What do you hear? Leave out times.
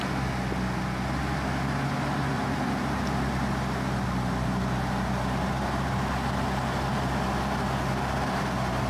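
JCB backhoe loader's diesel engine running steadily under load as the machine pushes soil forward with its front loader bucket.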